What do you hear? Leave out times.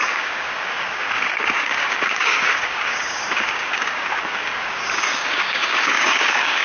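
Wild rabbits moving over dry leaf litter, in several bursts of rustling over a steady hiss.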